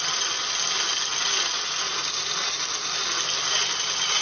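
A steel knife blade being ground on a spinning sandpaper-covered wooden drum driven by an old hand drill converted into a sander. It makes a steady abrasive hiss.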